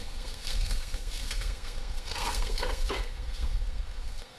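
A long wooden pole jabbed into a coconut palm's crown to knock coconuts loose: about five sharp cracks and knocks of wood against the fronds and stems, over a steady low rumble.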